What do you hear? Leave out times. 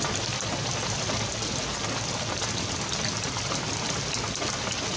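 Light rain falling in pine woods: a faint, steady hiss of drizzle dotted with soft ticks of single drops.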